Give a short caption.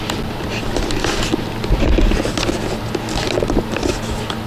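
Computer keyboard keys struck several times.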